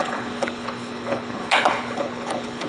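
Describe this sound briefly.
Scattered clicks and knocks of plug connectors and cables being handled and pushed into a TV lift's control box inside a wooden cabinet.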